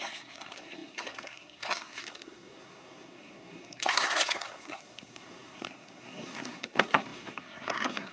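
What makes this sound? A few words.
water splash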